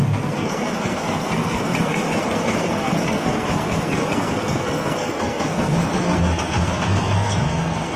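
Engine of a small vehicle running steadily while it drives, a continuous noisy mechanical sound.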